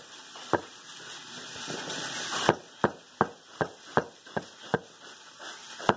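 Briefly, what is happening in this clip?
A heavy 6 lb kitchen axe chopping an onion on a wooden cutting board.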